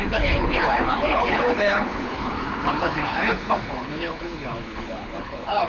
Hualien-Taitung Coastal Highway, Fengbin Township - Tourists
Tourists, Hot weather, Traffic Sound, Sound of the waves